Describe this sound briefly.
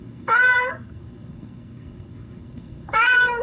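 Cat meowing.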